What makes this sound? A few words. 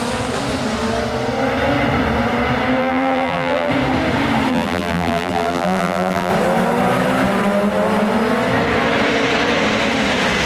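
race car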